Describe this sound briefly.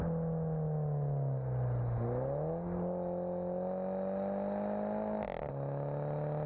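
Mini Cooper S (F56) 2.0-litre turbocharged four-cylinder heard at the tailpipes of an Invidia Q300 cat-back exhaust under hard acceleration, sound muffled by the camera's waterproof case. The revs climb steadily in each gear and drop at each upshift, with short crackles around some of the shifts.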